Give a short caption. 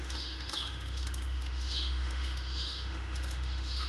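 Used engine oil trickling and dripping from an upturned oil filter into a drain pan.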